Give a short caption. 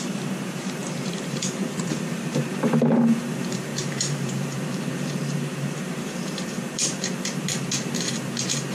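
Small bolts, nuts and a solid state relay being handled and fitted by hand onto an aluminium bracket: scattered light clicks and ticks.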